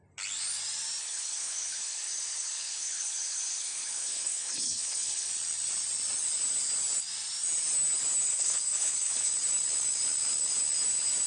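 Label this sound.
angle grinder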